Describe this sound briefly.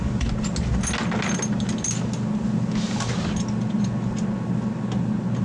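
Scattered clicks, taps and light rattles of cable plugs and connectors being handled as a radio is wired into a carpeted wooden speaker cabinet, over a steady low hum.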